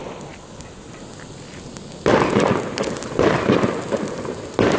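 A Pyro Union P1 firecracker's fuse hissing faintly. About two seconds in, its pre-burn charge bursts into a loud, spraying hiss of sparks with several sharp cracks.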